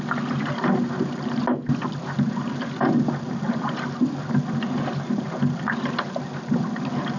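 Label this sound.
paddle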